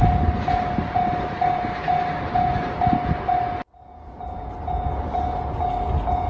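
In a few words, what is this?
crossing bell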